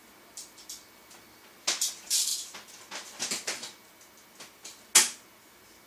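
Irregular clicks and knocks with short rustling noises, bunched between about two and four seconds in. The sharpest click comes about five seconds in, and a brief hiss follows a second later.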